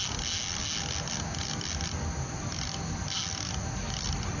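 Abu Garcia baitcasting reel working under load during a fight with a large redtail catfish (pirarara): mechanical rubbing and ratchet-like clicking in irregular short bursts, over a steady low rumble.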